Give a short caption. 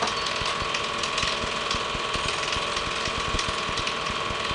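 Film projector running: a steady whir with a fast, even mechanical clatter.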